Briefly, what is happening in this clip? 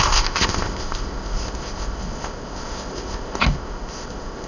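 A stack of Upper Deck Goodwin Champions trading cards being flipped through by hand.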